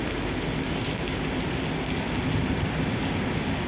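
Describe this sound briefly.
Heavy rain pouring down.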